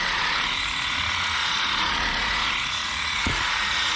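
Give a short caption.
Heininger Xplorer cordless cattle clipper running steadily as it clips a cow's coat, a constant motor buzz with a steady high whine.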